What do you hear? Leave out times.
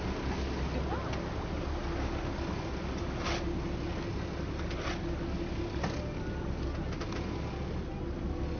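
A motorboat's engine drones steadily under wind and water noise.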